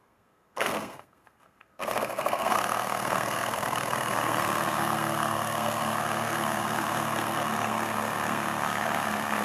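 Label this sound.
reciprocating saw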